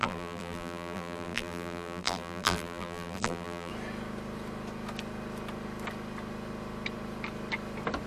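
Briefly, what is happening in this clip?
Lump hammer driving a chisel into rotten wooden hull planking, in scattered single blows.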